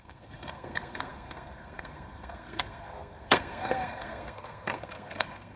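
Skateboard wheels rolling on concrete, broken by sharp clacks and slaps of the board landing and hitting the ground, the loudest about three and a half seconds in.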